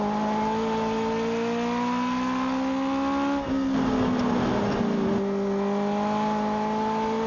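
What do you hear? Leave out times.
Legends race car engine, a four-cylinder Yamaha motorcycle engine, heard from inside the cockpit under racing load.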